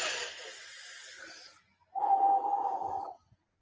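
A person taking a deep breath in, an airy hiss that fades over about two seconds. Then a shorter breath out carrying a faint steady tone, as part of a guided breathing exercise.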